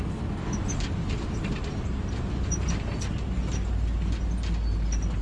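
Safari tour truck driving: a steady low engine and road rumble with scattered rattles and clicks. The rumble gets heavier about halfway through.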